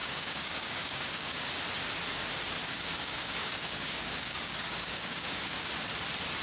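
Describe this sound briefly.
Rain falling steadily in a storm, an even, unbroken hiss.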